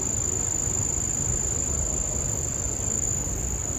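Insects singing in a steady high-pitched chorus, one unbroken tone, over faint outdoor background noise.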